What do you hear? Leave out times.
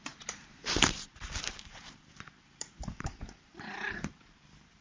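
Korat cat purring close to the microphone while being stroked, over many small sharp clicks and rustles of handling and bedding.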